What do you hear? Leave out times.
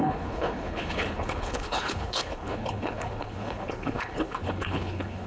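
Close-miked eating: wet chewing and lip-smacking of a mouthful of rice and chicken curry eaten by hand, a quick run of sharp clicky mouth sounds.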